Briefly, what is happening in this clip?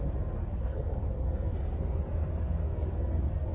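Engine and road noise of a moving vehicle heard from inside the cabin.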